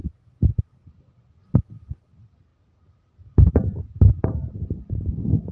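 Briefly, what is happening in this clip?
A few light knocks.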